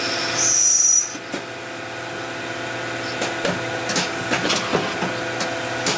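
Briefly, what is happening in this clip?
Hardinge CNC chucker lathe running through an automatic cycle on brass bar stock: a steady motor and spindle hum with frequent small clicks and ticks from cutting.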